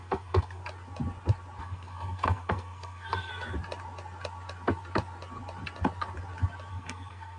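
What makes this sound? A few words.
computer mouse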